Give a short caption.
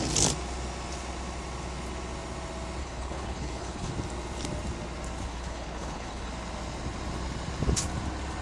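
Car driving slowly through deep snow: a steady low engine rumble with faint steady tones, broken by a few sharp knocks.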